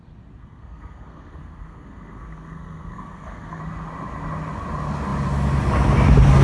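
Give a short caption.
Class 171 Turbostar diesel multiple unit passing.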